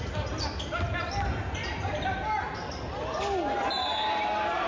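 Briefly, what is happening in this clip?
Basketball dribbling and bouncing on a gym's hardwood floor, repeated thumps throughout, echoing in the large hall, with players' and spectators' voices calling out over it.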